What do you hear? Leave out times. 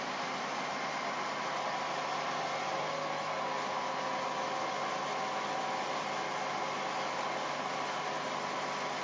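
An engine running steadily, a constant drone that holds the same speed throughout.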